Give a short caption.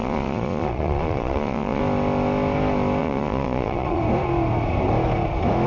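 A 900-horsepower Trophy Truck engine heard from inside the cab at race pace, revving hard and holding high revs.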